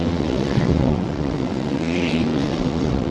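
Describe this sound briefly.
Outdoor wind noise on the microphone, with a steady low hum underneath and a few faint high chirps.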